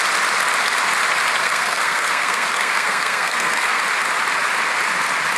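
A large audience applauding steadily at the close of a speech, a dense, even clatter of many hands clapping.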